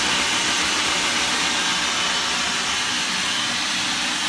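Food processor running steadily with a low motor hum, puréeing barbecue sauce until smooth.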